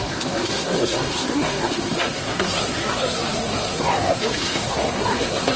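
Chopped liver and tomatoes sizzling in oil on a large flat steel griddle, with a metal spatula scraping and stirring across the hot surface in repeated short scrapes and clicks.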